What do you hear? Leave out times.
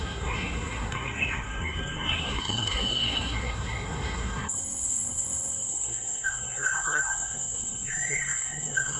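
Birds calling in forest.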